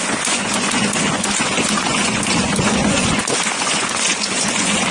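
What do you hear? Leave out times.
Mountain bike rolling down a dirt forest trail: a faint hiss of tyres on dirt with irregular light clicks and rattles from the bike.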